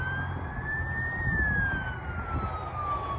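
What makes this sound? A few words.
siren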